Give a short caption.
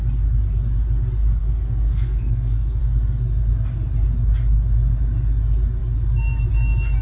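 Steady low rumble throughout, with a few faint clicks.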